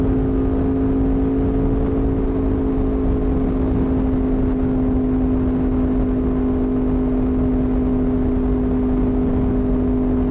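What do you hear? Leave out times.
Aprilia RSV4 RF's V4 engine through an SC-Project CRT exhaust, running at a steady cruising pitch under heavy wind rush on the on-board microphone.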